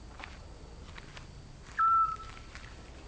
Soundscapes > Nature
20250608 23h Marata de nit
Recording of a night ambience in Marata, right where I used to live. In the first minutes of the recording this can be appreciated. Then the owl moves to different places, but her call can still be heard with different intensities and tones throughout the recording. If you listen very closely, you might be able to hear some almost inaudible human voices in the background at some points. These are the local theatre group, who were rehearsing that night. I remember hearing their voices while the recording was being made, but with a very low volume. In the actual recording, I can't really tell if it is my imagination or the voices are there. The recording was made on 8/6/2025, at around 23h, only some weeks before I moved into a new place.
spring, Marata, scops-owl, nature, field-recording, ambience, night